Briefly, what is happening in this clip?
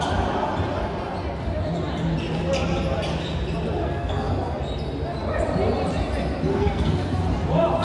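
Sound of an indoor futsal game in a gym hall: players and spectators shouting, with the thuds of the ball being kicked and bouncing on the court.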